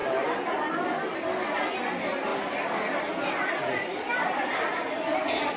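Indistinct chatter of many voices talking over one another in a room full of schoolchildren.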